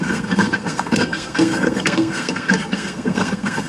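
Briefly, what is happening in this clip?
Small irregular metal clicks and rubbing from fingers turning the regulating nut on the threaded rod under a wall clock's metal pendulum bob. The nut is being unscrewed to lower the bob, which slows the clock.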